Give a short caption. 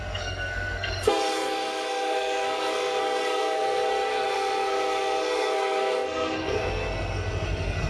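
Union Pacific SD70ACe diesel locomotives sounding their multi-note air horn as they pass.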